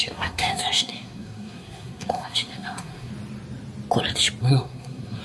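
A person whispering a few short phrases, with pauses between them.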